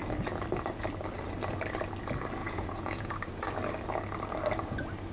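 Thick chilli sauce simmering in a pot, faint and irregular bubbling pops and drips, as vinegar is poured in from a bottle and stirred in with a spoon.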